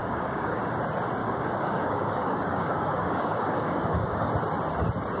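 Rain falling steadily, an even rushing hiss, with a few low bumps about four seconds in.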